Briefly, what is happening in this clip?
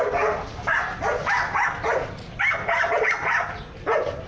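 A dog barking repeatedly, in quick runs of several barks with short pauses between them.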